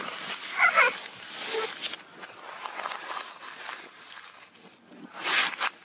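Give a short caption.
A girl's voice played backwards: short, odd yelps and squeals that form no words.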